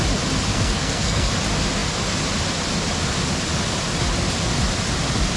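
Grotto Falls, a waterfall pouring onto rocks and into a pool, heard up close as a loud, steady rush of falling water.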